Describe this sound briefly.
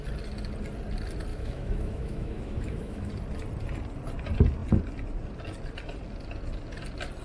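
Riding noise of a Trek cross bike: a steady low rumble of tyres and wind.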